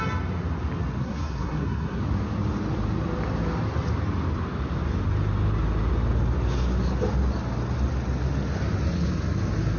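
City road traffic: cars and buses running along the avenue in a steady low rumble, with a vehicle horn toot that ends just after the start and a vehicle passing louder around the middle.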